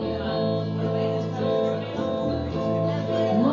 Concert at Der Kanal, Weisestr. - Der Kanal, Konzert der chilenischen Band LAS BABYSITTERS
just a short insight into the growing repertoire of the paris based chilenian girl band that we were happy to host for a transit gig in DER KANAL, Weisestr. 59
Berlin, Deutschland, European Union, 2 March 2010